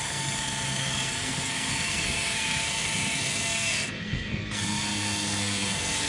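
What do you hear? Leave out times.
Power drill spinning a 3000-grit sanding disc against a wetted plastic headlight lens: a steady motor whine with a scrubbing hiss.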